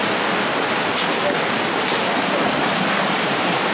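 Steady rushing of a mountain stream, with a couple of light clicks about one and two seconds in.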